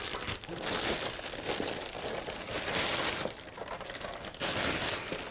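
Clear plastic bag crinkling and rustling loudly as a light panel is pulled out of it, in surges that ease off past the middle.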